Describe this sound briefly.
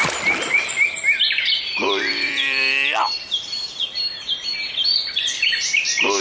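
Small birds chirping over and over.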